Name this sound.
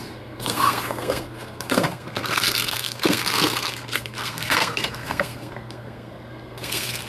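plastic bag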